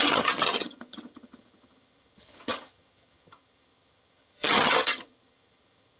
Sound effects > Objects / House appliances
empty soda cans dropped in a plastic bucked
Many empty soda cans dropped into a plastic bucket. Recorded with Zoom H2.
dropped, empty